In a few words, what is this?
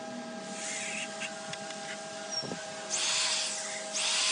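cordless drill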